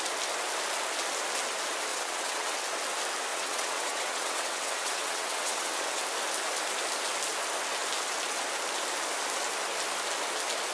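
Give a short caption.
Heavy rain pouring steadily: an even, unbroken hiss.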